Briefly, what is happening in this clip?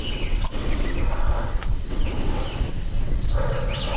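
Steady high-pitched insect chorus, crickets.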